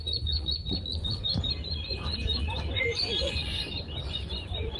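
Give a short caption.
A small bird trilling.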